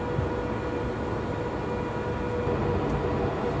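Mercedes-Benz F 015 concept car moving off under its own electric drive after the Go button is pressed: a steady hum with a faint steady whine.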